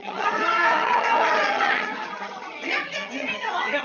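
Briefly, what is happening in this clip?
Small children and adults chattering and calling out over one another.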